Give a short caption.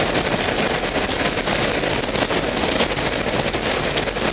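BMW car engine running hard at speed, heard from inside the cabin under heavy wind and road noise.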